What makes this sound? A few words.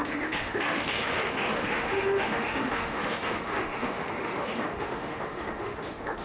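applause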